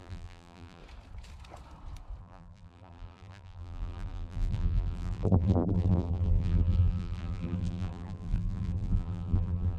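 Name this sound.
dog whistle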